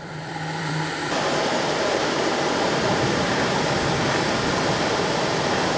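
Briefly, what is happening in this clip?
A switch clicks and a radial blower fan starts with a steady hum.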